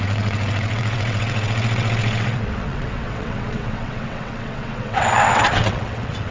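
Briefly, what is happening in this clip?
Old-time motorcar engine running with a steady low chugging hum.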